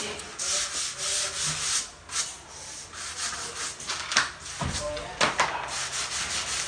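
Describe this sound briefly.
A small sanding block rubbed by hand over wooden flooring planks, in irregular scraping strokes, with a few sharp wooden knocks as boards are handled.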